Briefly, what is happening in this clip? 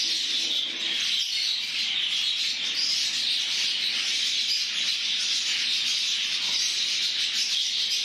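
A large flock of budgerigars chattering all at once, a dense, unbroken twittering and warbling.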